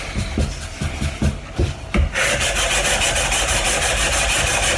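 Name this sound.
sandpaper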